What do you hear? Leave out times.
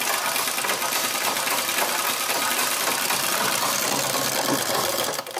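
Treadle-driven flat-bed sewing machine stitching a leather sandal strap.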